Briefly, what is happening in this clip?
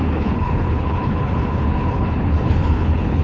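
Steady engine and road rumble inside a moving transit bus, with a thin steady whine running through it.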